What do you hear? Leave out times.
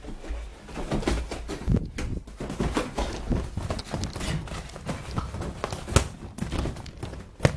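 Boxing-gloved punches landing in a fight: a quick, irregular run of thuds and slaps, a few hits much louder than the rest.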